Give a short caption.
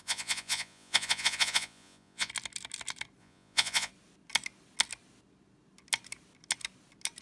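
Clicky mechanical keyboard switch, a vintage Cherry MX Pale Blue stem in a transparent Gateron housing with a 62 g spring, being typed on.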